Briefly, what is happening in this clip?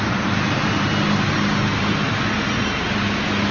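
Polyester fibre opening machine running steadily: a low motor hum under the rushing air of its fan blowing opened fibre out of the outlet pipe.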